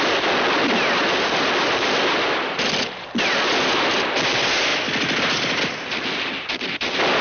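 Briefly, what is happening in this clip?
Sustained automatic gunfire from several guns firing at once, shots overlapping into a continuous volley of covering fire.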